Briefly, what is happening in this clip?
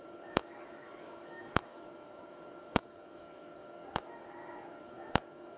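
Tenya TIG250PC welder in cold-TIG mode firing automatic arc pulses.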